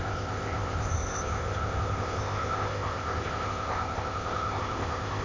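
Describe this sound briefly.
A heavy construction machine's diesel engine running with a steady low drone.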